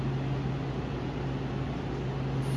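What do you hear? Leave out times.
Electric light rail trains in a station.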